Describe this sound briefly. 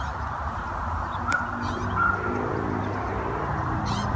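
Outdoor ambience.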